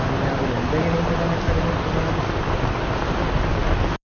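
Heavy rain falling on wet paved ground, a steady hiss that starts suddenly just after the start, with a voice faintly beneath it.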